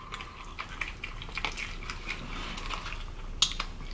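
Close-miked eating sounds: fried chicken and fries being chewed, with many small, quiet clicks and crackles and one sharper click about three and a half seconds in.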